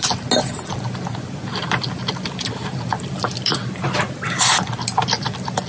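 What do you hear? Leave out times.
Close-up mouth sounds of eating spicy cheese instant noodles: chewing.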